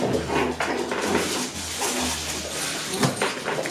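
Poodle puppies playing: scuffling and small knocks from paws and toys, with a few short puppy whines.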